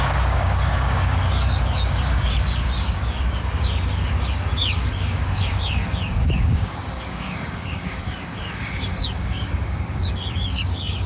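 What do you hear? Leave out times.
A purple martin colony calling: many short chirps and chattering calls, thick through most of the stretch, over a steady low rumble.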